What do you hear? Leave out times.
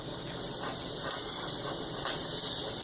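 A few light metallic clinks at the table, four in all.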